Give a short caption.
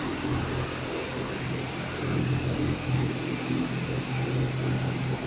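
Steady mechanical hum with a constant rushing noise, typical of factory machinery and ventilation running.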